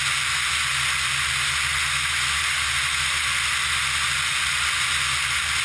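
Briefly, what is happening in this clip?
Steady rush of airflow over the outside-mounted camera of a Pipistrel Virus ultralight in level flight, with the engine's low, even drone underneath.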